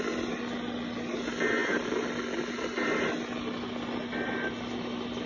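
Weather radio speaker playing the Emergency Alert System end-of-message code: three short bursts of warbling two-tone data about a second apart, marking the end of the flash flood warning. A steady hiss and low hum from the receiver run underneath.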